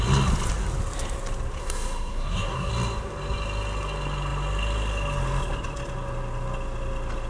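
Lada Niva 4x4 engine running under load as the car tries to drive up a snowy slope on let-down tyres and does not make it up, its revs rising and falling a little. A short scraping burst comes right at the start.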